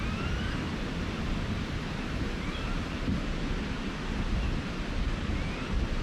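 Outdoor nature ambience: a steady low rushing noise with a few faint, short chirping calls scattered through it.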